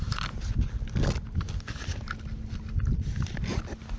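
Wading through shallow lake water: irregular splashy steps with knocks and rustles from handling a float tube and its gear.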